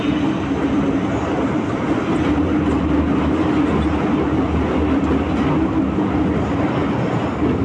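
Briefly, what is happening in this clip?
MTR Kwun Tong line M-Train (Metro-Cammell electric multiple unit) running, heard from inside a crowded car.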